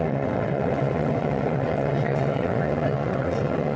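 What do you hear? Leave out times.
Traeger Ranger pellet grill running at 425°F: a steady low hum and hiss. A few faint light clicks come as skewered shrimp are set on the metal grate.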